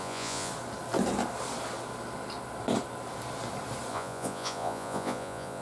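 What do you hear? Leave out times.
Light knocks and clicks of a wooden spoon being set down in a bentwood bento box and a plastic ketchup squeeze bottle being picked up and handled.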